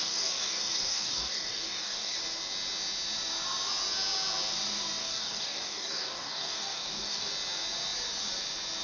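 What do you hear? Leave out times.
Tattoo machine buzzing steadily as its needle works ink into the skin of a leg.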